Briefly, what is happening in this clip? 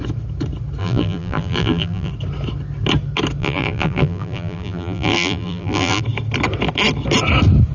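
Irregular clicks and short scrapes of hand work with a small ratchet, driving the mounting screws of a new blower motor resistor into the plastic HVAC housing. A steady low hum runs underneath.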